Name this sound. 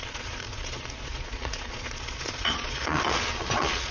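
frying pan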